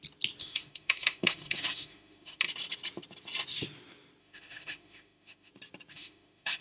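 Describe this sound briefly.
Pencil writing on lined notebook paper: short, irregular scratchy strokes with brief pauses between words and symbols, faint overall.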